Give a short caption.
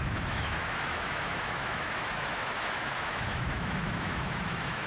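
Steady rain falling in a gusty wind, an even dense hiss throughout.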